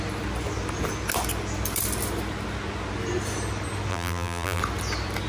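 A few light clicks and taps from a small white cardboard Zippo lighter box being handled and its lid pulled off: a sharp click a little under one and a half seconds in, a small cluster soon after, and two faint ticks near the end, over a faint steady room hum.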